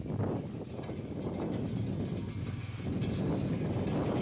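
Motorcycle engine running while riding, with wind buffeting the microphone.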